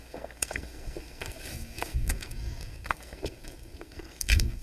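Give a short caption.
Close-miked mouth sounds of a person chewing food: wet smacks and sharp clicks at irregular intervals.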